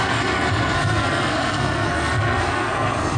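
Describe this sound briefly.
Turbine engine of a radio-controlled Mil Mi-24 scale model helicopter whining steadily in flight.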